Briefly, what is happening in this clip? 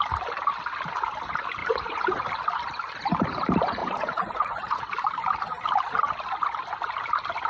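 Stream water running over stones: a steady rushing sound.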